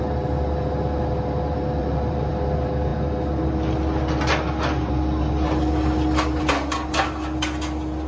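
Bobcat 337 compact excavator's diesel engine running steadily with a whine. A second tone joins about three seconds in as the arm works. Between about three and a half and seven and a half seconds in come a string of sharp clanks as the bucket knocks against scrap sheet metal.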